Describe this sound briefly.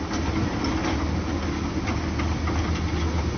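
Hyundai 210LC crawler excavator's diesel engine running steadily, its note changing as the boom and bucket swing.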